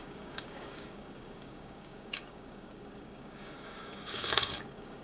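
A person slurping a sip of coffee from a mug, a short noisy slurp about three and a half seconds in, after a couple of faint ticks.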